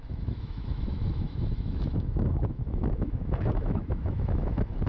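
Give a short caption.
Wind buffeting the microphone of a camera on a bicycle riding in a group at speed, mixed with tyre and road noise and short knocks.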